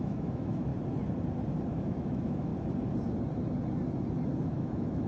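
Airliner passenger cabin noise at cruise: a steady, low hum of engines and rushing airflow heard from inside the cabin.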